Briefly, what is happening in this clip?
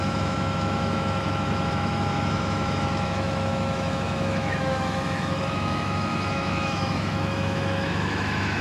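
JCB 3DX backhoe loader's diesel engine running steadily at working revs, with a steady whine over the rumble. Its note steps up and down in pitch a few times as the loader works the sand.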